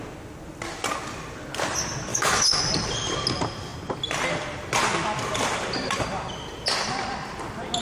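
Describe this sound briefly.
Badminton rally in a sports hall: a string of sharp racket hits on the shuttlecock and footfalls, with short squeaks of court shoes on the wooden floor.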